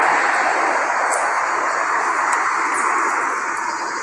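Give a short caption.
Rural outdoor ambience: a steady high-pitched insect drone with faint high chirps.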